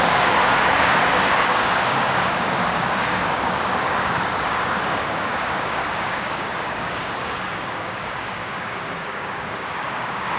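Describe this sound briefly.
Airbus A340-300's four CFM56 jet engines at takeoff thrust during the takeoff roll and lift-off.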